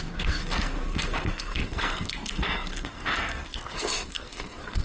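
Two people chewing fried rice and noodles close to the microphone: irregular mouth smacks, bites and clicks.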